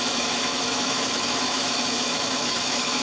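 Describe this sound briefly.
Milling machine running steadily.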